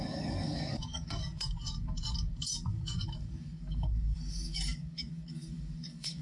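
Portable gas torch on a canister hissing steadily, shut off about half a second in. Then scattered light metal clinks and clicks as a steel angle-grinder guard and a steel rod are handled.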